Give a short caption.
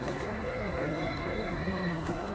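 Ride noise inside a trolleybus: a steady hum from the electric traction equipment over a road rumble.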